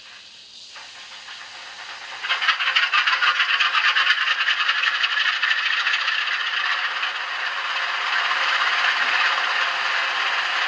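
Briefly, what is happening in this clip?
Sound decoder of an N gauge Graham Farish Class 47 model playing a diesel locomotive's engine sound through its tiny speaker.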